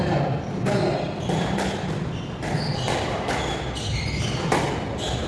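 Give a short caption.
Squash rally: the rubber ball is struck by rackets and smacks the walls in a run of sharp echoing hits, with shoes squeaking on the wooden court floor.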